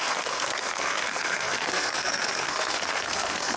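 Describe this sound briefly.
Large crowd of schoolchildren and adults applauding together, a dense, steady clapping that goes on throughout.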